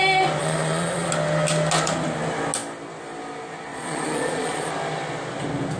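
A few sharp clicks and knocks as a small black electric kitchen appliance on a cord is picked up and handled, over a steady low hum.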